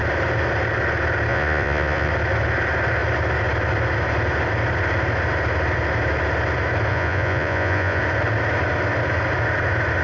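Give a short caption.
Single-engine light aircraft's engine and propeller running steadily in flight, a constant low drone with rushing noise, heard from inside the cockpit.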